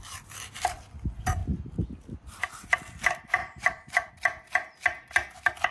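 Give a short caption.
Chef's knife chopping on an end-grain wooden cutting board.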